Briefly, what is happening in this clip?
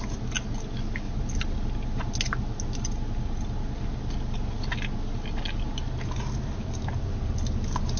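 A person chewing a mouthful of food close to the microphone, with many small wet clicks and crunches, over a steady low hum.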